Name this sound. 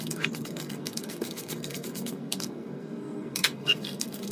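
spray bottle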